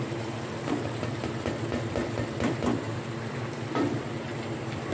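A wooden spoon stirring chopped green bell peppers into a pot of potato curry, knocking against the aluminium pot: a quick run of knocks about a second in, then two single louder knocks near the end. A steady low hum runs underneath.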